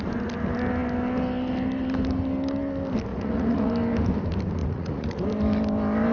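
Peugeot 208 rally car's engine held at high revs on a gravel stage. The revs drop at a gear change about two and a half seconds in and build again near the end, with gravel crunching and stones ticking under the tyres.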